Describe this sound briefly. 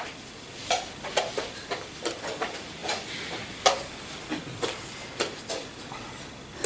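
Irregular sharp clicks and knocks of wooden chess pieces being set down and chess clocks being pressed at the many boards of a tournament hall.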